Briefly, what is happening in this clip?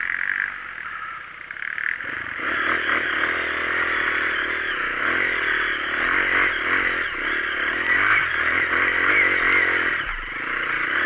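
Off-road motorcycle engine running under load on a dirt trail, its pitch and loudness rising and falling with the throttle.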